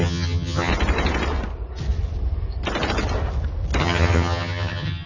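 War-film battle sound: several long bursts of rapid automatic gunfire over a steady low rumble.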